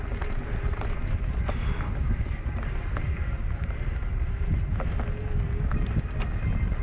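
Wind buffeting the camera microphone over the rumble of a mountain bike rolling fast down a dirt trail, with scattered sharp clicks and rattles as the tyres and frame hit roots, rocks and leaf litter.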